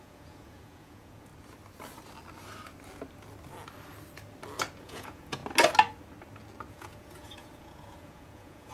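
Hard plastic parts of an electric pencil sharpener being handled: light rubbing and small clicks, with a louder plastic scrape and clatter about five seconds in as the clear shavings receptacle is pulled out of the body.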